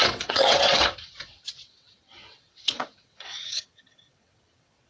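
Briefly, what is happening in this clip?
Small metal parts and tools clinking and clattering as they are handled, in several short bursts.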